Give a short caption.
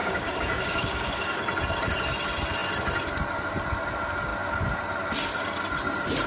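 Automatic circular pipe-sawing machine running with a steady whine.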